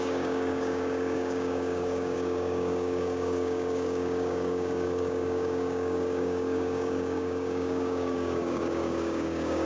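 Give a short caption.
Outboard motor of a flat-bottom boat running steadily under way.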